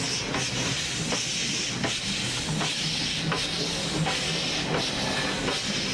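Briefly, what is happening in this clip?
Fireless Heisler geared steam locomotive running on stored steam.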